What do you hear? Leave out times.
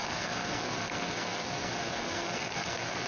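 Steady background hiss.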